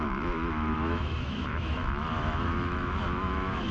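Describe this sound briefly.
Motocross dirt bike engine revving hard and easing off again and again as it is ridden around the track, its pitch rising and falling repeatedly. Heard from on board, with wind rushing over the microphone.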